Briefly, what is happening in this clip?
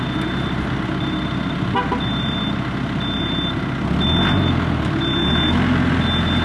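Yanmar tractor's diesel engine running in reverse under load.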